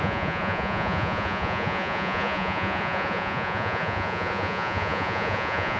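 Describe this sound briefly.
Boeing 737-900ER's CFM56-7B turbofan engines on final approach and flare.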